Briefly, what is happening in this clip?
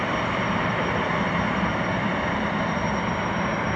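Jetfoil's gas turbines and waterjets running as the hydrofoil moves slowly hullborne.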